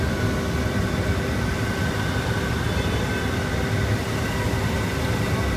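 Boondi batter frying in a wide pan of hot ghee, heard as a steady low rumble with a faint hum and hiss and no break.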